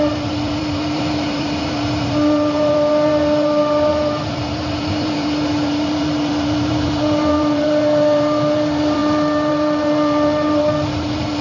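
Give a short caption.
CNC router spindle running at high speed, its bit carving a floral relief into a wooden door panel: a steady whine over cutting noise.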